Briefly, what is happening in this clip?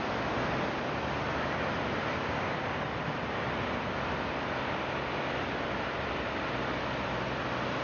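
Jet noise from a landing Boeing 777-300ER's two GE90-115B turbofan engines: a steady rushing noise with a faint hum underneath.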